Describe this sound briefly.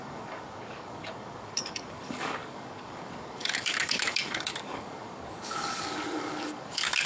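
Aerosol lubricant can shaken, its mixing ball rattling in quick clicks.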